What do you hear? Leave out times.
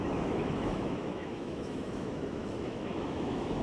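Steady wind on the microphone mixed with the rumble of breaking surf on the beach.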